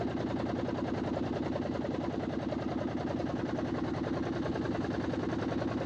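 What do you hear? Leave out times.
Motorboat engine running steadily at an even speed, heard from aboard the boat as a fast, constant chugging.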